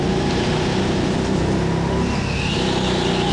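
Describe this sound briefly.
Indoor racing kart's engine running hard, its pitch rising and falling as it accelerates and lifts through the corners.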